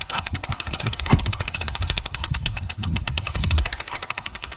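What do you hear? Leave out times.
Playing card held by a clothespin on a bicycle frame, flicked by the turning wheel's spokes as the bike is ridden: a rapid, steady clatter of clicks meant to imitate a motorcycle engine.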